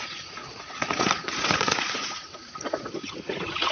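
Wet weeds and stems rustling and crackling, with small water splashes, as a hand pushes through the vegetation and grips a plastic gallon-jug eel trap standing in shallow water.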